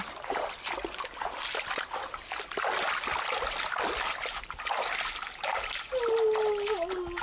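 Bare feet wading through a shallow, rocky stream, splashing and sloshing with each step. About two thirds of the way in there is a short drawn-out call that slowly falls in pitch.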